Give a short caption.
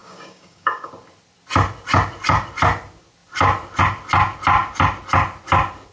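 Kitchen knife chopping kohlrabi into strips on a wooden cutting board.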